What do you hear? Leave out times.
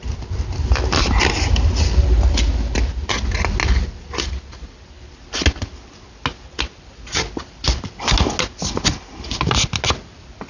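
A sheet of paper being folded and creased by hand, with irregular crackles and rustles.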